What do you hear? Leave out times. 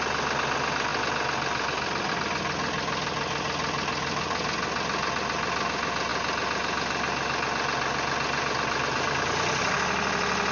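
Engine running steadily.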